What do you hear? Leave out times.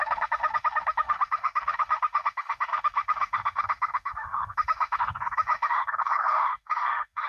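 White-breasted waterhen (ruak-ruak) call played through a small horn loudspeaker as a trapping lure: a fast, even run of short notes.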